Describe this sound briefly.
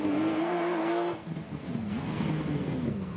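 Porsche 911 rally cars' flat-six engines at high revs, climbing through the gears with quick upshifts and passing close by, the pitch swooping down as each goes past.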